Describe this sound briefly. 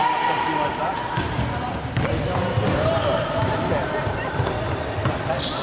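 Basketball bouncing on a wooden sports-hall court during play, with players calling out, all echoing in a large hall.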